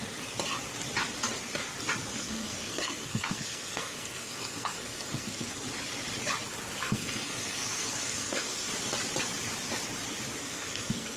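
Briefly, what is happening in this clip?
Chicken pieces and vegetables sizzling in hot oil in a pan, stir-fried with a spatula that scrapes and clicks against the pan again and again.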